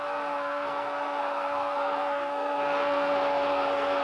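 A football commentator's long, drawn-out 'goooool' cry held on one steady pitch, over a haze of stadium crowd noise.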